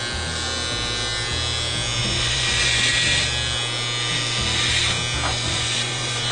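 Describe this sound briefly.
Corded Wahl electric hair clippers with a number-one guard running with a steady buzz as they cut short hair, the rasp of the blades through the hair coming and going as they pass over the head.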